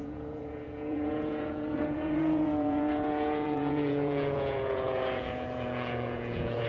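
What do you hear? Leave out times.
Single propeller-driven aerobatic monoplane's piston engine running through its manoeuvres, the engine note rising and falling in pitch as power and airspeed change.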